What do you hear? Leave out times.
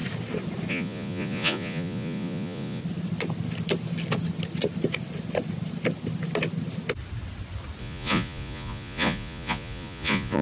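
Clear glitter slime being pressed and squeezed by hand, giving scattered sharp clicks and pops.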